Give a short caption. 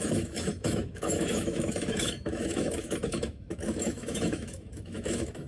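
Hand tools clinking and clattering as they are rummaged through in a metal toolbox.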